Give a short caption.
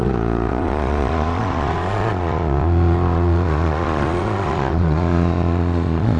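Honda X-ADV 750's parallel-twin engine breathing through a full Akrapovic exhaust at road speed. The revs rise and fall again and again as the scooter accelerates and slows through the bends.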